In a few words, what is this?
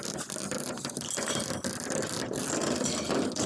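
masking tape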